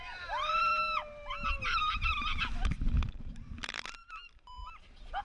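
A woman screaming on a tube waterslide ride: long high held screams as the tube sets off, then shorter cries, with a brief loud rush of noise about three and a half seconds in.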